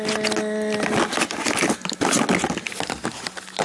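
Plastic paint markers clicking and knocking together as they are handled and gathered from a cardboard box, with rustling against the cardboard. A short steady tone sounds during the first second.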